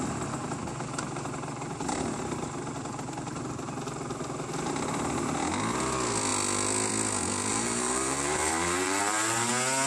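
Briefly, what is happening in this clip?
Aprilia RS125 two-stroke single-cylinder motorcycle engine running steadily at low speed.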